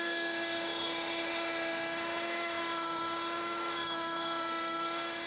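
Table-mounted router spinning a rabbeting bit at steady speed, a steady high-pitched whine, while a plywood workpiece is fed along the fence to cut a rabbet; the sound fades out just before the end.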